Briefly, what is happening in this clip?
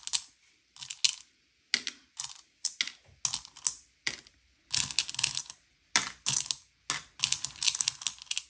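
Candy-coated M&M's chocolates clicking and rattling against each other and the bowl as a hand rummages through them and sorts them out. The clicks come in quick, irregular clusters with short pauses between.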